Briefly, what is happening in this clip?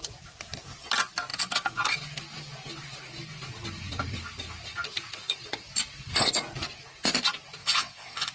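Irregular metallic clicks, clinks and knocks of metal parts and hand tools being handled while taking apart an old air compressor.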